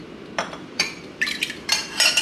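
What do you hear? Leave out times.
A run of sharp clattering knocks from metal tongs and an air fryer basket.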